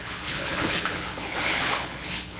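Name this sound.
breathing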